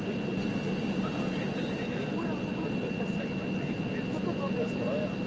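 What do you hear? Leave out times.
Cabin noise of an Embraer 170 taxiing, its General Electric CF34-8E turbofans at low power.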